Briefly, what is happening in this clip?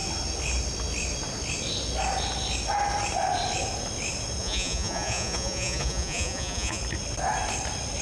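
Forest ambience: a steady, high, pulsing chorus of insects.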